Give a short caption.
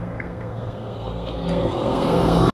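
Wind and road noise on the microphone of a moving two-wheeler.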